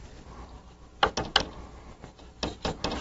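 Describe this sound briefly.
Watercolour brush dabbing and tapping in the wells of a paint palette while mixing paint.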